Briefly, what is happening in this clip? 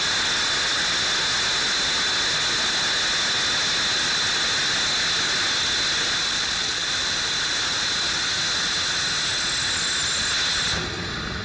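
Homemade liquid-fuel rocket engine hot-firing at about half power.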